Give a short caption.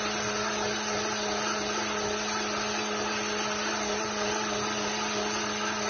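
Vitamix blender motor running steadily, churning a green smoothie that is already blended to a smooth liquid: an even hum under a loud rushing whir that holds the same pitch throughout.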